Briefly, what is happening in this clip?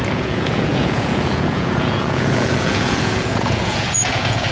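Motorcycle engines running in a steady low rumble.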